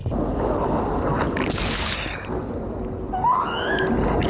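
Swimming-pool water splashing and sloshing right at the camera, held at the water's surface. A short high cry rises about three and a half seconds in, and a bigger splash comes near the end as a child is thrown into the pool.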